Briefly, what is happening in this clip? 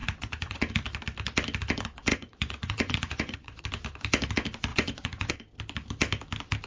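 Typing on mechanical keyboards in a sound test: dense key clacks first from a NuPhy Air75 low-profile keyboard.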